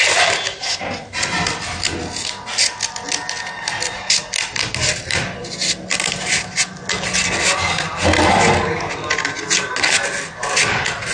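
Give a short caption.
Small scissors snipping through paper, cutting out a paper shape: a faint, irregular run of short snips.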